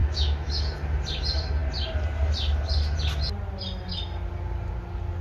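Small birds chirping: short, quick, falling chirps about three a second, thinning out about three and a half seconds in, over a steady low rumble.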